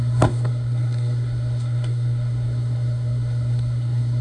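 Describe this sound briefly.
A steady low hum.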